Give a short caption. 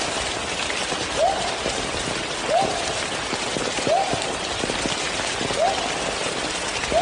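Steady rain falling.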